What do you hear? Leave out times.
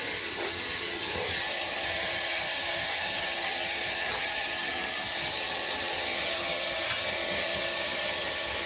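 Electric dog grooming clippers running with a steady buzzing hum as they shave off a heavily matted coat.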